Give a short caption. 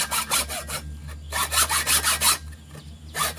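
Hand hacksaw cutting into a wooden stick with rapid back-and-forth strokes, in several short runs separated by brief pauses.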